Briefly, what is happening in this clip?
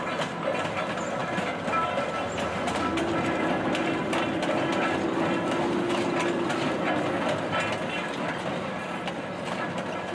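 A 0-6-0 steam locomotive dressed as Thomas the Tank Engine rolls past with a passenger coach: a steady running rumble with many clicks of wheels over rail joints.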